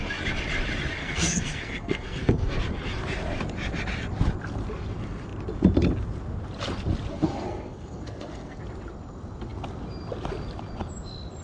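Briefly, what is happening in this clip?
Knocks, clicks and rattles of a landing net and fishing rod being handled against a plastic fishing kayak.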